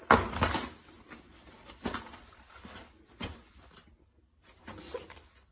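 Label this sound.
cat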